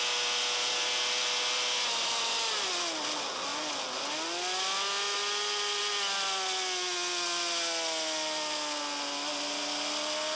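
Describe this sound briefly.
Honda CBR600RR inline-four engine at high revs under hard acceleration.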